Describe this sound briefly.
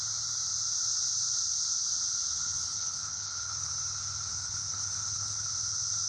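A chorus of cicadas droning continuously from the trees.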